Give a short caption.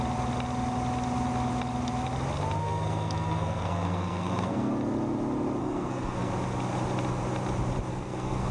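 Outboard motor of a 2019 Tracker Targa V18 Combo fishing boat accelerating.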